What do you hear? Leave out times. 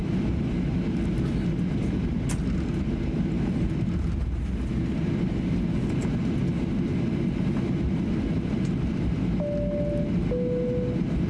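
Cabin noise of a Boeing 737-800 taxiing: a steady low rumble from its CFM56 engines at taxi power and the airframe rolling along the taxiway.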